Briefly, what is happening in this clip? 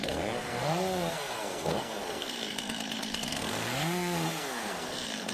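Stihl 260 two-stroke chainsaw mounted on a lever-operated firewood chunker, running throughout and revving up and back down with each cut through slab wood.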